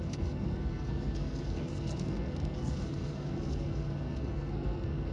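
Cabin noise of a Boeing 737-700 taxiing: the steady drone of its CFM56-7 engines at idle, with a low hum and a few light clicks and rattles.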